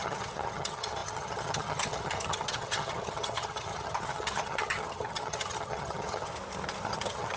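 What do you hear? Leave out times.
Fire crackling in a fireplace: many small, sharp pops and snaps at irregular intervals over a steady hiss.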